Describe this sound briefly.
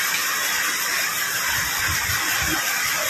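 A steady background hiss. Over it come a few soft, scattered knocks and clicks from hands and fingers working rice and fish on plastic plates.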